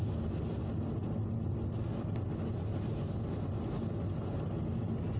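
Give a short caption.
Steady low rumble of a car driving along a main road, engine and tyre noise together.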